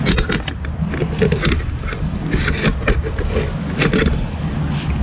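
Clicks and knocks of a Frabill folding landing net's frame and handle as it is handled and turned over, several separate clacks over a steady low rumble.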